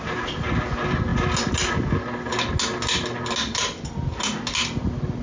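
Westinghouse Petite 30-inch ceiling fan running with a steady motor hum. About nine sharp, light clicks come irregularly between about one and four and a half seconds in.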